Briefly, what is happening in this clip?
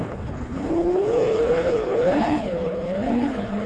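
FPV racing quadcopter's brushless motors and propellers whining.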